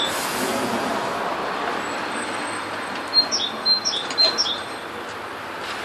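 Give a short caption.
A small songbird singing phrases of quick, high repeated chirps, phrase after phrase, with a few sharp clicks from the wooden drill press being handled.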